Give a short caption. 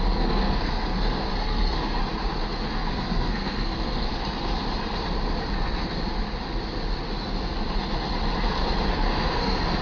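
Two long freight trains of loaded hopper cars rolling past each other on adjacent tracks: a steady rumble and rattle of steel wheels on rail.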